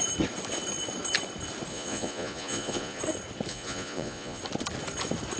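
Dosanko horse walking up a dirt forest trail, its hooves clip-clopping in an uneven run of soft footfalls.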